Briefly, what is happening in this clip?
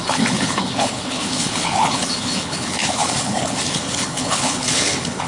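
Dog jumping at and tugging a rope toy hung from a tree: scattered scuffs and rustles of paws on dry leaves and dirt, with a few sharp knocks.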